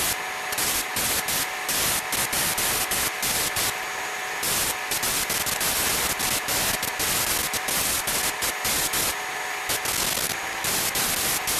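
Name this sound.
airbrush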